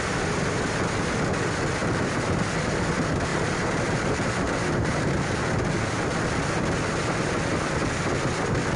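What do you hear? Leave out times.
Kerala temple-festival fireworks (vedikkettu) in a dense, unbroken barrage: rapid overlapping bangs so close together that they merge into one loud, continuous din.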